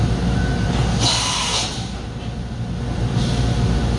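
Automatic tool change on a 2015 Mazak VCN 530C vertical machining center: over the machine's steady hum, a short loud burst of air hiss about a second in, a fainter hiss later, and a sharp knock at the very end as the new tool is seated in the spindle.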